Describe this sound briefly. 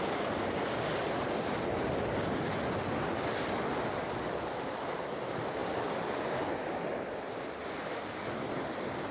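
Sea waves washing against a jetty, a steady rush of surf that swells louder a couple of times.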